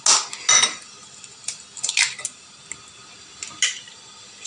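An egg being cracked into a glass bowl: two sharp taps of the shell against the glass, then a few faint clicks as the shell is opened and the egg drops in. Near the end comes another sharp knock on the glass.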